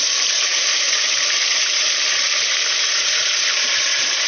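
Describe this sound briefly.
Marinated chicken pieces sizzling in hot mustard oil in a pot: a steady, even frying hiss.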